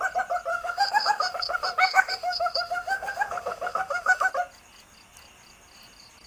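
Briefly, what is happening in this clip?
Common palm civet calling in a fast, pulsing series.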